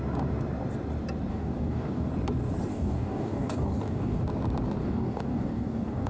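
A car driving on city streets, heard from inside the cabin: a steady low road and engine rumble with scattered light clicks and rattles.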